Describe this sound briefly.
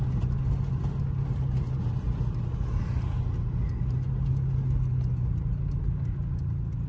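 Inside a lowered Honda Accord while driving: the engine and road noise hum steadily.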